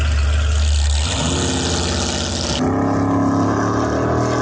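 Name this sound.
boat engine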